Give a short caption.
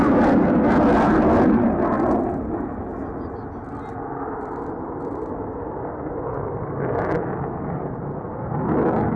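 JASDF F-15J fighter jet's twin turbofan engines roaring in a low flyby and turn.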